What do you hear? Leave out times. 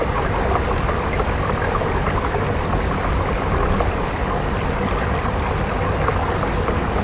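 Shallow woodland stream trickling and flowing steadily and softly.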